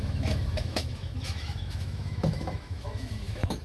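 Irregular clicks and knocks of kitchen utensils against dishes during food preparation, the sharpest knock about two and a half seconds in, over a low hum that fades about three seconds in.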